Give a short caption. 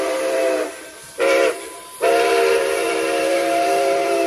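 Nickel Plate Road 765's steam whistle blowing a chord.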